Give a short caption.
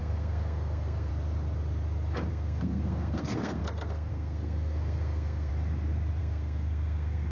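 1986 Maserati 4x4 concept car's engine idling with a steady low drone.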